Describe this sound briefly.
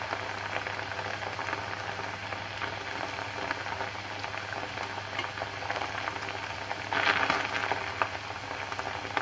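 Fresh pho rice-noodle strands deep-frying in a wok of plenty of hot oil: a steady, dense sizzle and crackle.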